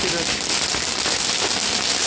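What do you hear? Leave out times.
Handheld firework on a stick spraying sparks.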